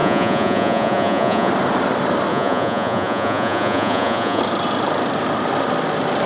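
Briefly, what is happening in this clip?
Steady street traffic noise of passing vehicle engines and tyres.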